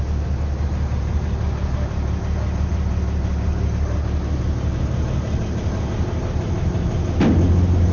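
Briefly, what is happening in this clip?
Diesel engine of a 1991 International 4900 dump truck idling with a steady low hum.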